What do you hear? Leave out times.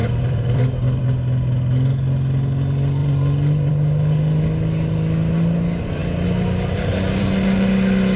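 Diesel engine of a pulling truck running at full load down the track.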